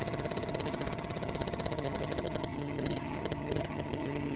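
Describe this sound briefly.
Small two-stroke trial motorcycle engine running as the bike is ridden slowly, its pitch rising and falling again and again with the throttle.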